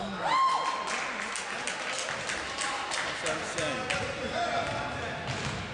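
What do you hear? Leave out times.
Basketball bouncing on a hardwood gym floor during play, with spectators shouting indistinctly in a large gym.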